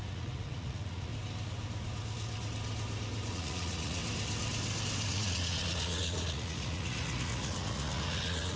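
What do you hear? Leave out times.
A freight train's cars roll past at close range, a steady noise of wheels on rail.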